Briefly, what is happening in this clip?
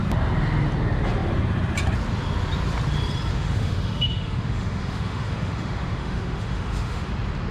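Steady low rumble of road traffic.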